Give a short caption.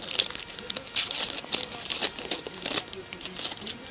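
Tape being pulled off a roll.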